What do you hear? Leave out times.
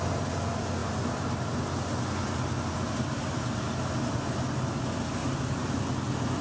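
Lead locomotive's horn (a CN SD70M-2) sounding a chord of several notes.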